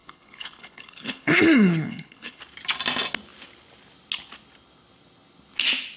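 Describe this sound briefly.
Close-miked chewing and crunching of sushi rolls, broken by a few short hummed vocal sounds.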